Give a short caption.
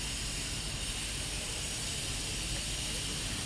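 Steady outdoor background noise.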